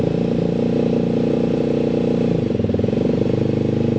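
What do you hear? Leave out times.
2013 KTM 250 EXC-F single-cylinder four-stroke engine, freshly rebuilt top end, started for the first time.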